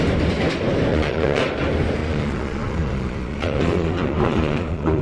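Intercity bus driving past close by with its engine running, loud and steady, with many short clattering knocks throughout.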